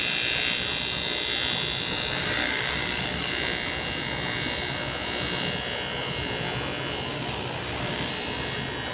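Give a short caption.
TIG welding arc burning steadily on a tubing tee joint: a continuous, even hiss carrying a faint high whine.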